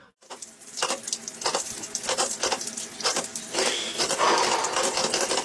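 Shower running: an even hiss of spray with an irregular patter of drops and clicks, starting about half a second in and cutting off suddenly near the end.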